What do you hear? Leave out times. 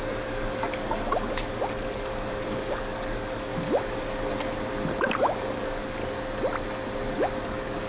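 A wooden spoon stirring a pot of thick stew: scattered wet squelches and small bubbling plops, over a steady faint hum.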